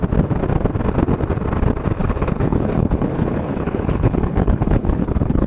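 Wind rushing and buffeting over the camera microphone, with the Yamaha motorcycle's engine running underneath as it rides along at road speed.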